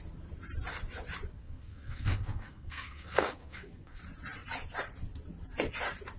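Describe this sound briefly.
Kitchen knife slicing raw buffalo meat on a plastic cutting board: a run of faint, uneven scraping strokes as the blade draws through the flesh and against the board.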